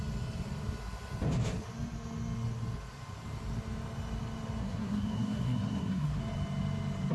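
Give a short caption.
Flatbed tow truck's engine idling steadily.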